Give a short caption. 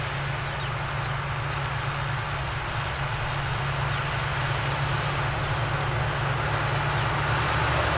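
Claas Axion 960 tractor's six-cylinder diesel running steadily under load as it pulls an eight-furrow plough through dry soil.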